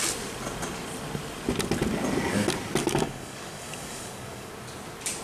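A handful of sharp clicks and knocks, the loudest a little under three seconds in, over quiet room tone.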